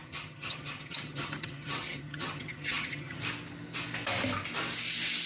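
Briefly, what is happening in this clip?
Metal ladle clicking and knocking against a wide pan of simmering lomi soup, over a steady low hum.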